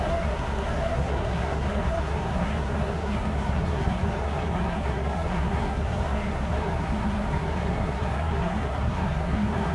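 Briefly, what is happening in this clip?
Hyundai-built diesel engine of a container ship running steadily: a loud, even low rumble with a constant whine above it.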